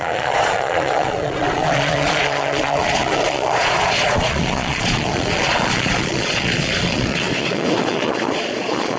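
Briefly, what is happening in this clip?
Pilatus PC-12 NGX single-engine turboprop on landing.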